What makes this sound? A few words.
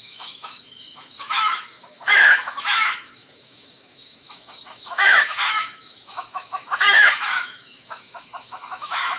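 junglefowl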